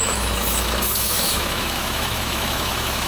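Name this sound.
garbage truck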